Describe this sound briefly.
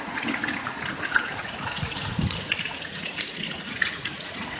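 Heavy rain mixed with hail pouring down on grass and bare ground: a steady rushing hiss, dotted with many sharp ticks of hailstones striking.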